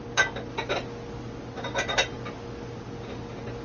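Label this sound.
kitchen handling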